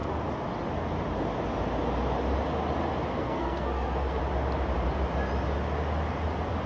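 Steady, even rumble of distant road traffic, with a low drone underneath.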